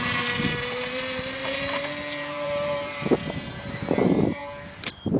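Electric motor and propeller of a small foam RC plane whining, the pitch rising slightly and then holding before it cuts off about four and a half seconds in. Several short rushes of noise come in the second half.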